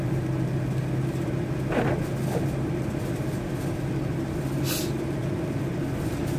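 Steady engine and tyre noise heard inside a vehicle driving on a wet road: a low, even hum. A brief hiss cuts through about four and a half seconds in.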